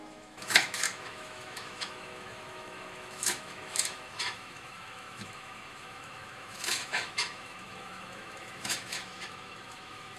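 Kitchen knife cutting celery on a cutting board: sharp, irregular knocks in small clusters of two or three, about a dozen in all.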